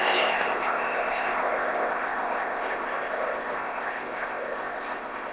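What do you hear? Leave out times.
Audience applauding and cheering.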